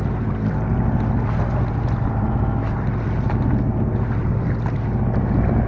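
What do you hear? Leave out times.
Small outboard motor running steadily, pushing an inflatable boat through the water, with a constant hum and water rushing along the hull.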